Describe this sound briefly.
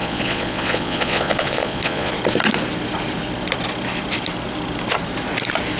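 Small Phillips screwdriver working the screws out of the plastic underside of a Logitech MX-518 mouse: scattered, irregular light clicks and ticks from the driver tip and the handled plastic shell, over a steady low hum.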